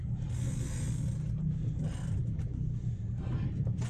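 Outboard motor idling with a steady low rumble, with a few faint knocks on top.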